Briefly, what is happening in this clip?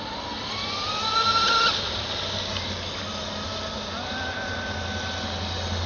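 Radio-controlled model boat's new motor whining as the boat speeds across the water.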